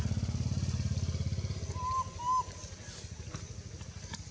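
An engine running with a steady low pulse, loud at first and fading after about two seconds. Two short high chirps come about two seconds in.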